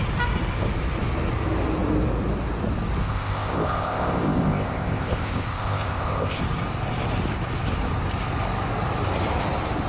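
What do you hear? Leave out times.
Road traffic and diesel truck engines running, heard from a moving motorcycle alongside a Hino Ranger truck, with a steady low rumble.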